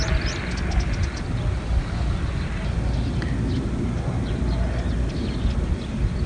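Wind rumbling on the microphone, with small birds chirping faintly, mostly in the first second and a half.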